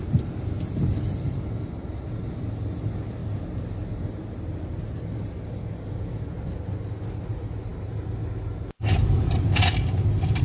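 Road and engine noise heard inside a moving car's cabin: a steady low rumble, louder after a cut about eight and a half seconds in, with scattered clicks and taps on top.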